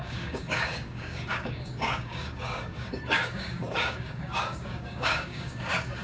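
A man's hard, rhythmic breathing from exertion during a high-rep set of 100 lb dumbbell bench presses, a sharp breath roughly every two-thirds of half a second in time with the reps. A steady low hum runs underneath.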